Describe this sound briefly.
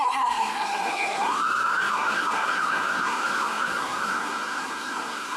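Emergency vehicle siren going by: a long wail that holds high.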